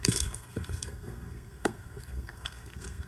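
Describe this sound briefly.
A Shiba Inu nibbling and licking at its own leg and paw fur in reaction to having its belly tickled.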